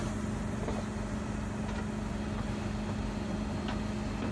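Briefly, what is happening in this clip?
Crane truck's engine running steadily, a low drone that powers the knuckle-boom crane, with a few sharp knocks over it.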